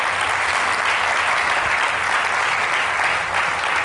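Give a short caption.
A congregation applauding steadily, a dense even clapping with no voices over it.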